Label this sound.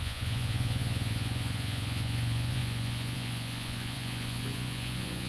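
scooter engine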